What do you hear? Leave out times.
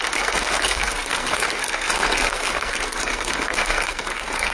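A small audience applauding, with many individual hand claps heard in an uneven patter.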